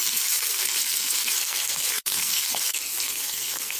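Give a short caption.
Batter-coated chicken strips frying in hot oil in a pan.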